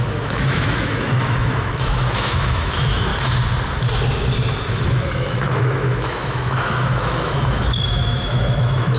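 Table tennis ball clicking as it bounces on the table and is struck by bats, in a serve and rally, with short shoe squeaks on a wooden hall floor near the end. A low steady hum runs underneath.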